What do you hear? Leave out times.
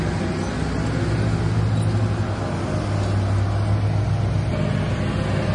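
2008 Dodge Ram 1500 pickup's engine idling with a steady low hum.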